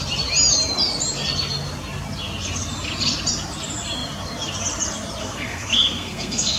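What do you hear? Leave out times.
Small songbirds chirping and twittering almost without pause, many short high calls overlapping, over a faint low hum.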